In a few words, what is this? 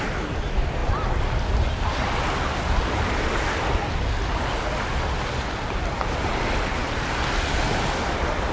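ocean waves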